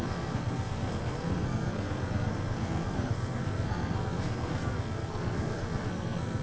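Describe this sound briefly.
A parked semi truck's diesel engine idling steadily, a constant low hum heard from inside the cab.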